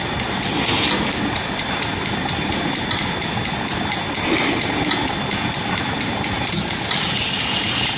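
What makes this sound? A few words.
clock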